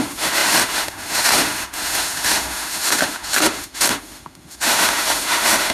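Plastic air-cushion packaging crinkling and crackling as it is cut open and pulled apart by hand, in irregular sharp crackles with a brief lull about four seconds in.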